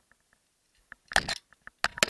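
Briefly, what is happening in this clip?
Climbing gear handled close to the microphone: small clicks and rattles of metal hardware.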